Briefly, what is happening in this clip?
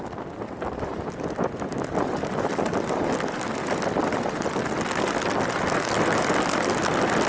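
Heavy rain and gusting wind battering a campervan.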